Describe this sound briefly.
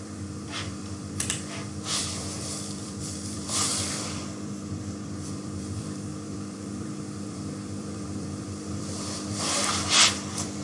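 A person breathing close to the microphone: several short breaths.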